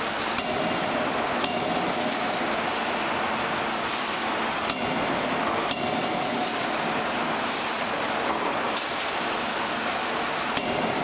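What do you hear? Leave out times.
CNC hydraulic die-forging hammer (16 kJ) striking hot steel pliers blanks in closed dies.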